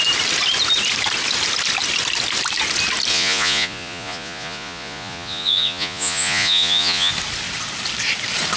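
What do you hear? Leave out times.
A scalded chicken is handled and plucked over a pot of hot water.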